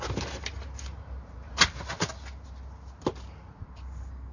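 Four short sharp knocks and clicks, the loudest about two seconds in, over a low steady hum: diesel heater kit parts being handled and set down.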